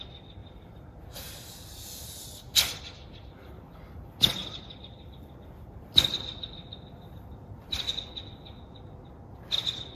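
Sharp snaps of a taekwon-do uniform (dobok) cracking with each fast strike and kick of a pattern, five in all, about every second and a half. Each snap has a short, high ringing echo.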